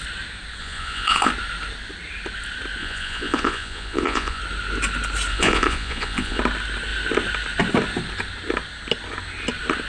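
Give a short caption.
Hard white chalk-like block bitten and crunched close to the microphone: sharp, irregular snaps as pieces break off, with quieter gritty chewing between bites.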